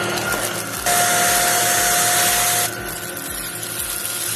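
Greenote GSC60 cordless stick vacuum running with its lit floor head, sucking up scattered rice grains. About a second in it gets louder with a steady whine for roughly two seconds, then drops back to its normal running noise.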